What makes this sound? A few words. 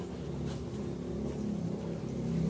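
vehicle engine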